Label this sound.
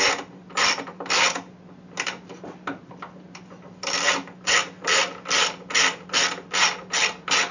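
ratchet wrench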